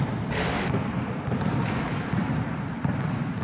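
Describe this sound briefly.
Basketballs bouncing on a hard indoor court floor, several at once, in an irregular patter of thuds.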